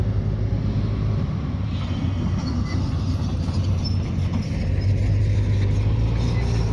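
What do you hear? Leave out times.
The diesel engine of a JCB 3DX backhoe loader works under load as the front bucket pushes soil.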